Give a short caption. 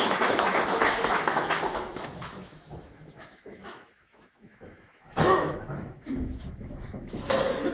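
A young girl singing a short solo line.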